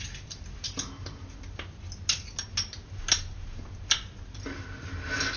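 Small metal objects clinking in cupped hands, with about a dozen irregular, sharp, ringing clinks, most bunched near the middle.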